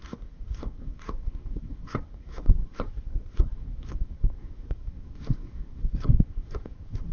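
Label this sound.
knife chopping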